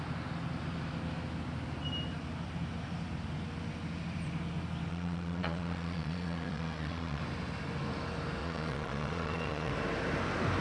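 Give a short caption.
Steady low rumble of vehicle engines that slowly grows a little louder.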